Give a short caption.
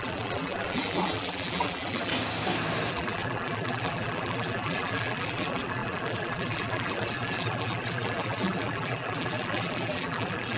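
Tray former/loader and shrink-wrap packaging line running: a steady machine hum and hiss.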